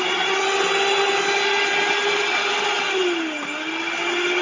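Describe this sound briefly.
Electric motor of a Russell Taylors stand mixer running with no load, beaters spinning in an empty stainless bowl.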